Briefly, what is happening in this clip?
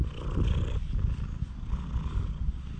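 Stray cat purring close up while its head is stroked.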